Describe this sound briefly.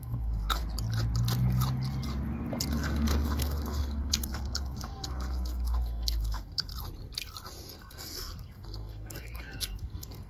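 Close-up chewing of a mouthful of green mango salad, with crunching and wet mouth clicks.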